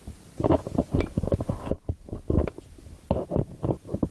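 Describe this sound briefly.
Handling noise from a phone held close to its microphone: irregular clicks and knocks with low rumbling in between, as fingers shift and rub on the phone while it is moved about.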